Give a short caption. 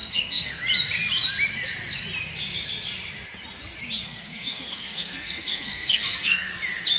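Songbirds singing.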